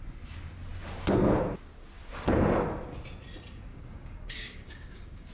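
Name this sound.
throwing knife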